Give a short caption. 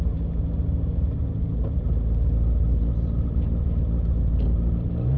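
Citroën AX rally car's four-cylinder engine idling steadily, heard from inside the cabin.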